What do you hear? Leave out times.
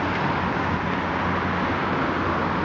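Diesel engine of a high-reach demolition excavator running steadily while it works at a brick building, with a few sharp knocks of masonry.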